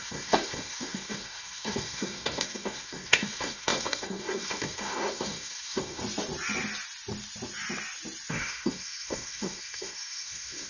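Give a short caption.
Chopped onions and green chillies sizzling as they fry in an aluminium kadai, stirred with a spatula that scrapes and knocks against the pan in short sharp clicks over a steady sizzle.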